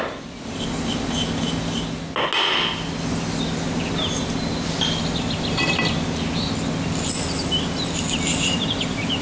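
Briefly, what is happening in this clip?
Kitchenware clinking: a metal whisk and small dishes knocking against a ceramic bowl as they are handled. It opens with a run of quick light ticks.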